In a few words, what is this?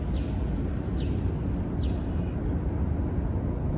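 bird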